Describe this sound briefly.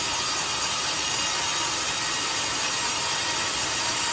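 Band sawmill running, its blade sawing through a coconut-wood log with a steady, dense hiss of cutting.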